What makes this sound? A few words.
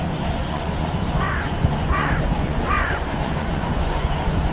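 bird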